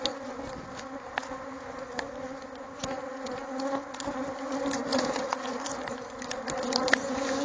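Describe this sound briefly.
Honeybees buzzing around opened hive boxes: a steady hum of many flying bees, with scattered light clicks throughout.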